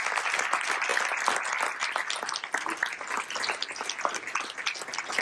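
Audience applauding in an auditorium, the clapping thinning out near the end.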